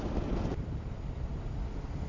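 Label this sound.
wind noise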